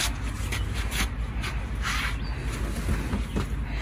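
Light rustles and scuffs of a king-size mattress being handled and shifted upright, a few short knocks and one longer rustle about two seconds in, over a low steady rumble.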